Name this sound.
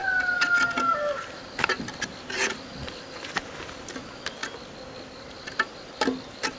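rooster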